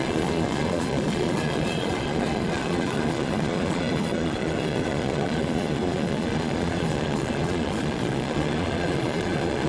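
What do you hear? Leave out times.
Open-top freight wagons of a long freight train rolling past at close range: a steady, unbroken din of wheels running on the rails.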